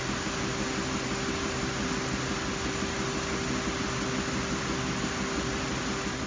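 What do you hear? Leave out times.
Air-cleaning machinery for plastic regrind running steadily.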